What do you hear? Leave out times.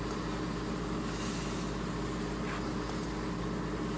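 Steady low electrical hum and buzz, unchanging in level and pitch.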